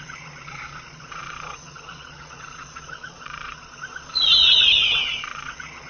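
Night ambience of frogs croaking in a faint repeating rhythm over a low steady hum, with a louder high, falling chirp about four seconds in.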